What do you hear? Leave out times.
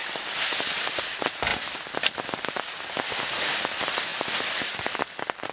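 Rain pattering on plastic sheeting, mixed with the crinkling and rustling of the wet plastic being handled and scattered knocks and scrapes.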